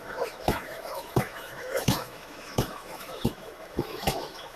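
A wooden laundry stick beating a wet blanket, seven slaps in a steady rhythm about 0.7 seconds apart.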